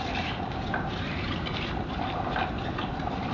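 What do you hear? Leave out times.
Battery-powered motorized cat toy running: a steady motor hum, with irregular rustling of its nylon cover as the wand sweeps underneath and the cat paws at it.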